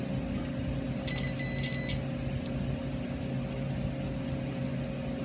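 A multimeter's continuity beeper gives one short, faint beep of under a second, about a second in. It sounds when the energised starter solenoid closes its contacts, the sign of a working solenoid. A steady low hum runs underneath.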